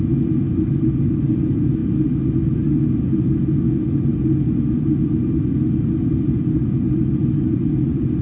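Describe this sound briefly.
Steady cabin noise inside a Boeing 777-300 in flight: a dense low rumble of airflow and engines, with faint steady whining tones above it.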